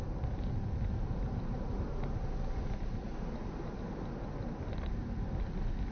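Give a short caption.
Car driving, heard from inside the cabin.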